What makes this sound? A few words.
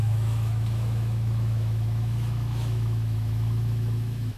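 car engine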